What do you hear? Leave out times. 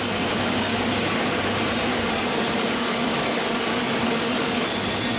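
Industrial vegetable dicing line running: a steady machine whir with a constant hum from its motors and cutters.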